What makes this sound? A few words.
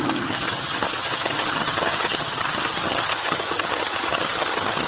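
rain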